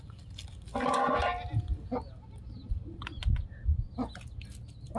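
A chicken gives one loud squawk about a second in, with a few faint high bird chirps and small clicks of handling afterwards.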